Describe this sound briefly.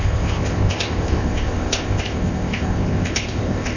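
Street traffic: a motor vehicle engine running close by with a low hum that swells and fades.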